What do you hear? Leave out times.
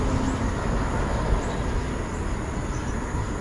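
Steady outdoor background noise with a low rumble, and a few faint high chirps now and then.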